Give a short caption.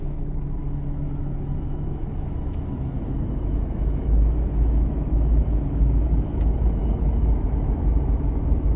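Steady hum of a Scania multi-axle sleeper bus standing with its engine and air conditioning running, heard inside the cabin.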